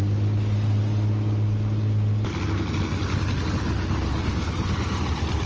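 School bus engine held flat out at steady high revs while pushing nose to nose against a pickup truck, heard from inside the bus as an unbroken drone. About two and a half seconds in it cuts to a rougher, noisier sound of engines straining at full throttle.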